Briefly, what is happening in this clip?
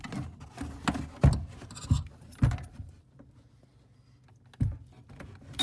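Clattering, knocking and rustling as plumbing parts under a kitchen sink are handled: braided supply lines, a corrugated drain hose and a plastic sink-drain ring.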